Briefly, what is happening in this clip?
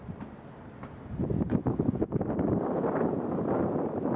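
Wind buffeting the camera microphone in irregular gusts.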